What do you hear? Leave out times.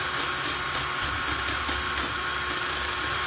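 Cordless drill spinning a wire wheel brush against the rusty rear axle nut and hub of a BMX, wire-brushing off surface rust.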